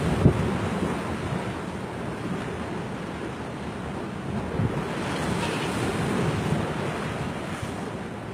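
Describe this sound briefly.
Wind buffeting the microphone over a rough sea, with waves splashing against a wooden boat's hull. A few thumps stand out.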